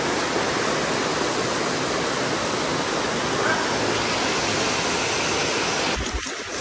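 Steady rushing of a river flowing past, an even noise with no pitch. About six seconds in it cuts off abruptly, leaving quieter sound with a few low thumps.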